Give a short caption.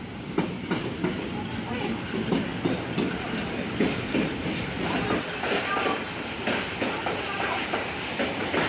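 Freight train hauled by an ET22 electric locomotive running through.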